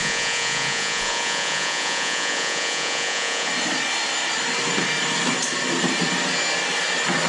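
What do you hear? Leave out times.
Stick vacuum cleaner running steadily, its motor giving an even rushing noise with a constant high whine.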